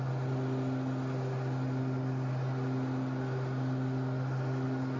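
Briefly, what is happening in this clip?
Turboprop airliner heard from inside the cabin on landing.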